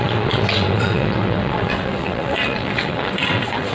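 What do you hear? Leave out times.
Eating rice by hand from a steel plate: fingers mixing and scooping food.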